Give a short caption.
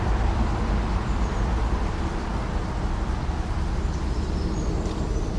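Steady, low rumbling outdoor background noise with a hiss above it, and a few faint bird chirps.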